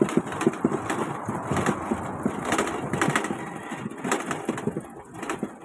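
A pushcart being rolled along a rough concrete street, its wheels and frame rattling and crunching in a steady run of irregular clicks and knocks that eases a little near the end.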